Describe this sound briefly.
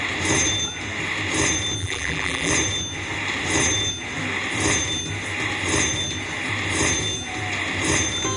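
Bao Zhu Zhao Fu slot machine's win count-up sound as the WINNER! meter tallies the feature award.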